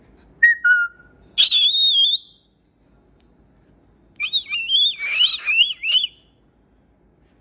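Whistling in three short phrases: a falling two-note whistle about half a second in, a high held note just after, then a longer wavering, warbling whistle in the middle.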